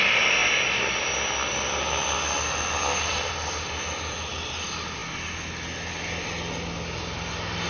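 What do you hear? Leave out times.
Bombardier Dash 8-Q200 twin-turboprop airliner with both engines and propellers running as it taxis.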